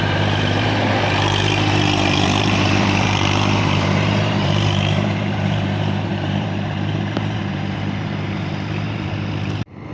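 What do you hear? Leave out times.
Small farm tractor's diesel engine running steadily as it works through a muddy paddy field on steel cage wheels.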